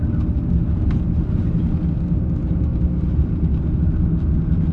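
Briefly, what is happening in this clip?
Mitsubishi Fuso Aero Midi (PA-MK27FH) city bus running under way, heard from inside the cabin: a steady low diesel engine and drivetrain drone.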